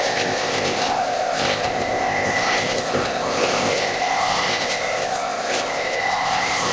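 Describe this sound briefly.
Alpina Star 55DP two-stroke petrol brushcutter running at high revs under load, cutting dry grass.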